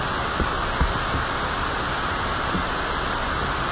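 Steady hiss of background noise on a poor-quality recording, with two faint clicks about half a second and a second in.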